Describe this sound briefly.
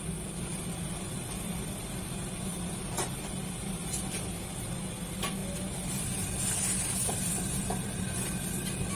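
Commercial kitchen din: a steady low rumble from the extractor hood fan and gas wok burner.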